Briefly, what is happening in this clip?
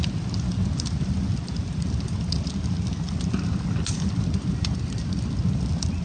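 Campfire burning shoes on a shoe rack: scattered crackles and pops over a steady low rumble.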